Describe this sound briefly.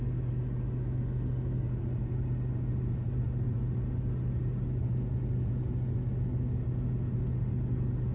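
Combine harvester running steadily, heard from inside the cab while its unloading auger empties the grain tank: a constant low drone with a strong steady hum under it.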